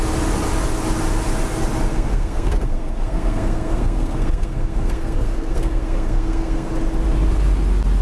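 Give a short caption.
Isuzu Giga FVZ truck's diesel engine and road noise heard from inside the cab while driving, a steady low rumble.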